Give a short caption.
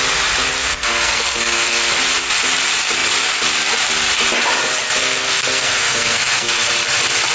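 Chopped tomatoes and onions sizzling in hot oil in a nonstick kadai. A steel ladle stirs them, scraping the pan and knocking against it a few times.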